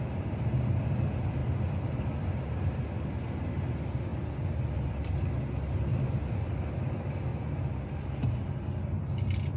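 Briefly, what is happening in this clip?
Steady low road and powertrain rumble inside the cabin of a 2024 Kia Sportage Hybrid under way, with a few sharp clicks.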